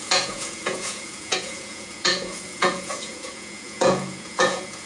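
Onions sizzling as they fry in oil in a saucepan, stirred with a wooden spoon that scrapes and knocks against the pan in regular strokes, about three every two seconds, the loudest about four seconds in.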